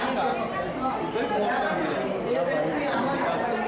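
Chatter: several people's voices talking over one another.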